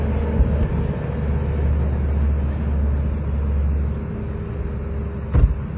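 Steady low rumble of vehicle traffic, with a single short knock near the end.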